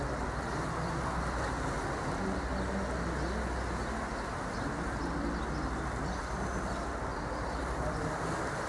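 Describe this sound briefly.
Steady city traffic noise: a low, even road hum from passing cars.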